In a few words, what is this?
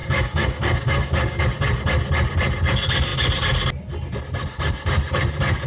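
jeweler's saw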